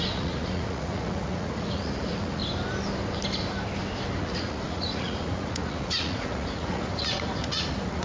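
Greater racket-tailed drongo calling: a string of short, sharp notes and brief whistles, coming more often in the second half, the loudest a sharp note about five and a half seconds in. A steady low hum runs beneath the calls.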